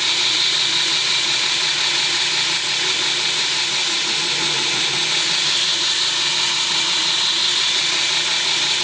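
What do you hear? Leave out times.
Belt grinder running with a Damascus steel blade held against the belt for the final bevel grind: a steady grinding hiss over a faint motor hum.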